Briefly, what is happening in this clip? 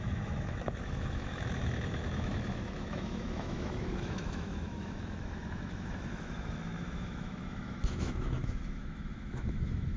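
Nissan four-wheel drive driving past on a gravel road, engine running and tyres on loose gravel, under a heavy rumble of wind on the microphone.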